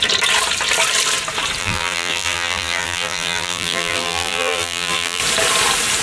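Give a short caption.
Chopped garlic sizzling as it fries in hot oil in a large metal pot, stirred with a perforated metal ladle.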